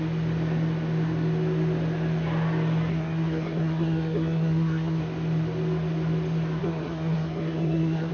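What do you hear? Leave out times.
A steady low hum: one deep tone with fainter higher tones above it and a light hiss, unchanging throughout.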